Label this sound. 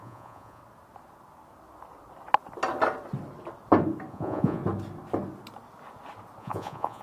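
metal bucket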